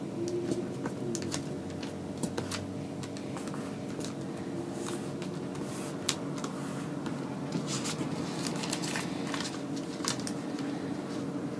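Origami paper being folded and creased by hand on a tabletop: faint, scattered rustles, crackles and taps as the sheet is pressed and slid, over a low steady hum.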